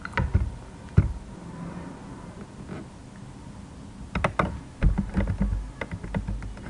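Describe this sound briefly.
Computer keyboard keys being pressed in irregular clusters of clicks, some landing as heavier thumps, as a few characters of code are typed and deleted.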